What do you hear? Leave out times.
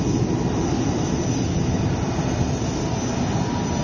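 Jet airliner engines running.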